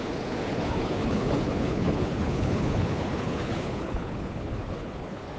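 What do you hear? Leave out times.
Sea waves breaking and washing over the concrete armour blocks of a breakwater.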